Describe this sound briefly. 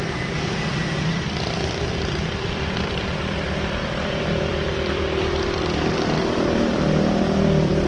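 A motor vehicle's engine running close by, steady.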